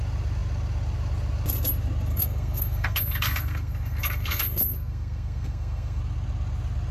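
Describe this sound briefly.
Steel tow chain clinking and rattling in short spells as it is wrapped around a semi tractor's rear differential, over a truck engine idling steadily.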